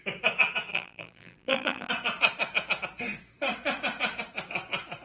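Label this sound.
laughter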